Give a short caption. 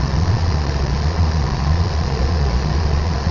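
Steady flight-deck noise of a Boeing 777 in flight: a deep rumble under a rushing hiss of air, with a faint steady tone.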